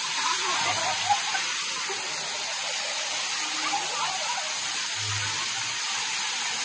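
Artificial waterfall pouring down a rock wall onto a paved walkway: a steady hiss of falling water and spray.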